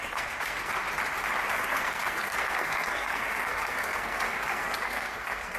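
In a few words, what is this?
applause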